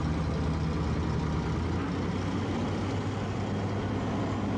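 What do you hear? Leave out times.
JCB 414S wheeled loader's diesel engine running under load, its pitch rising and falling as the machine pushes up silage on the clamp.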